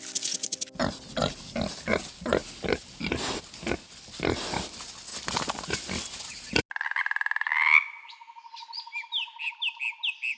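Pigs grunting over and over, about three grunts a second, for some six seconds. Then it cuts to a frog calling with a buzzing trill, with a row of short high chirps over it.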